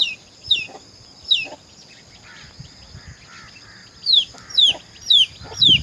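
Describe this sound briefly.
Small birds give repeated short, falling chirps over a steady high-pitched insect drone.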